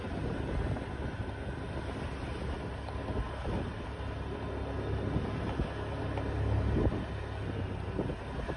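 A motor vehicle engine running steadily along a street, with wind buffeting the microphone from riding, and a brief knock about two-thirds of the way through.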